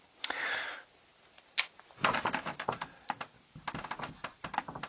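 A dry-erase marker drawing on a whiteboard, heard as a quick run of short scratchy strokes and taps from about two seconds in. A few single clicks come before it.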